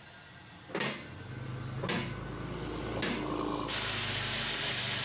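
Three sharp clicks about a second apart over a low steady hum, then a loud, even hiss of air or spray for the last second and a half.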